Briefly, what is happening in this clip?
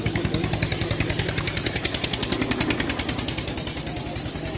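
A small engine running steadily with a fast, even pulse.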